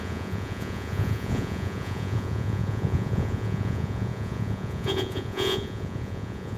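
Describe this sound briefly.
Car driving slowly, a steady low rumble of engine and road heard from inside the cabin.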